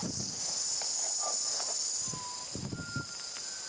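A steady, high-pitched insect chorus that drops a little past halfway, over irregular low rustling and bumps, with a few faint, short whistled notes.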